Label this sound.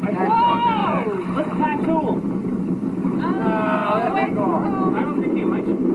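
voices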